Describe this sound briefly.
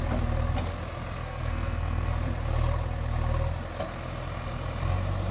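JCB 3DX Eco Expert backhoe loader's four-cylinder diesel engine running as its front loader bucket pushes soil.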